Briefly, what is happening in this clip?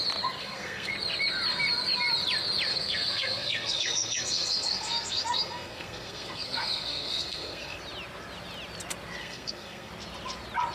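Small birds singing.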